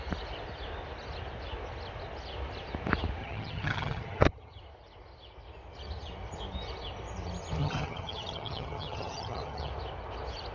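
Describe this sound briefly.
Hooves of a ridden horse moving around an arena surface, under a steady rumble of wind on the microphone.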